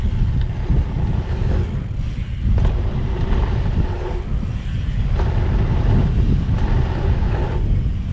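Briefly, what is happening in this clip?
Wind rushing over a helmet-mounted camera's microphone, with the tyres of a hardtail mountain bike rolling over a dirt trail during a descent.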